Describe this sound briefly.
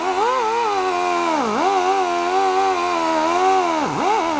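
Pneumatic die grinder spinning a brass wire wheel against a brass hose-reel swivel fitting. Its whine wavers up and down in pitch as the wheel is pressed on and eased off.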